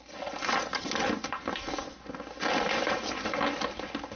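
Lightweight rescue litter, a sheet that feels like reinforced Mylar with webbing handles, rustling and crinkling as it is unfolded by hand, loudest for about a second in the middle.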